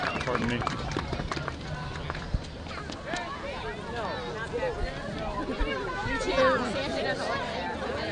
Soundscapes > Urban
Outside ChristmasCrowd December 5 2025
Recorded in a small town in southern Illinois on Friday December 5 2025. The soundscape is a gathering of people excited to attend the official Lighting of the Christmas Tree. A variety of voices are heard, and the overall feeling is happiness and anticipation. Marantz PMD 661 Deity SMic 2-S microphone
Christmas, Field-Recording, Holiday, People-gathering